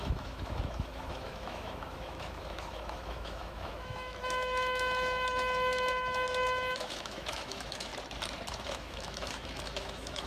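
Hooves of a group of horses clopping at a walk on brick paving. About four seconds in, a horn sounds one steady note for about two and a half seconds, louder than the hooves.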